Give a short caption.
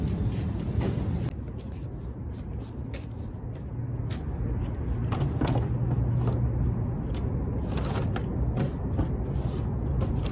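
Trash bags and recycling being put into a dumpster and wheeled bins: scattered rustles, knocks and clicks over a steady low outdoor rumble.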